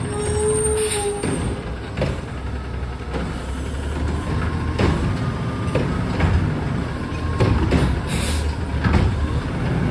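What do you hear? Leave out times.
Autocar ACX front-loader garbage truck's diesel engine revving as the truck pulls away, easing off.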